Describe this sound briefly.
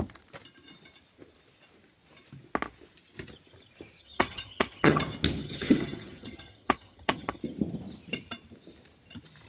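Hand tools striking rock as it is broken up.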